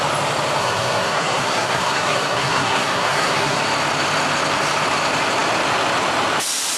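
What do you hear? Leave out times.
International medium-duty truck running as it rolls up and stops.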